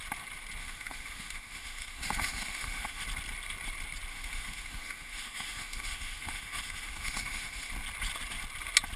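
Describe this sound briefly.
Mountain bike descending a dirt and rock singletrack: wind buffeting the microphone over the steady rumble of knobby tyres on the trail, with the bike rattling and knocking over bumps.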